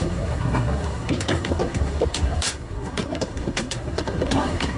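Hands working the front drawer of a waterfall spray booth loose: a low rumble of handling with an irregular string of sharp knocks and clicks.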